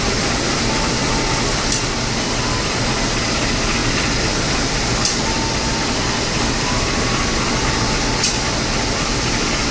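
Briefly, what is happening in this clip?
Passenger train standing at the platform, its diesel locomotive idling with a steady low rumble.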